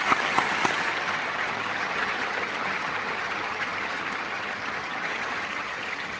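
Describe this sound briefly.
Audience applauding.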